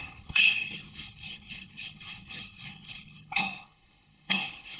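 A rolling pin rolling out naan dough on a flour-dusted wooden board: quick rubbing strokes, about four a second. A sharp knock on the board comes about half a second in, and two duller thumps near the end.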